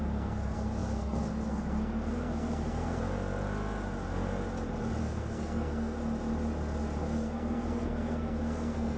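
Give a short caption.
ATV engine running steadily under way, its pitch rising and falling a little with the throttle.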